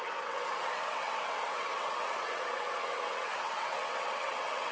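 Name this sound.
hair dryer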